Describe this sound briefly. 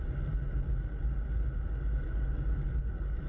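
Steady wind rush over a handlebar-mounted camera's microphone, with bicycle tyre and road noise, while riding at speed.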